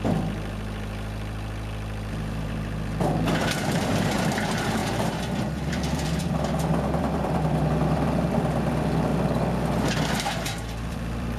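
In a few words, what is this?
wood chipper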